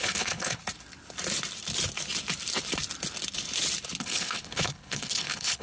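Clear plastic coin sleeves and wrapping crinkling in a string of irregular crackles and clicks as sleeved copper rounds are handled and shuffled.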